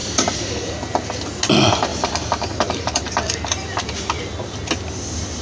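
Scattered clicks and knocks of a hand tool and plastic parts at the pulsator hub inside an LG top-loading washing machine drum, with one louder knock about one and a half seconds in.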